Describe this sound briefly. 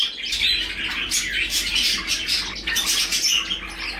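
A room full of small pet parrots, budgies, lovebirds and other small parakeets, chirping and calling over one another in a continuous stream of short, high calls.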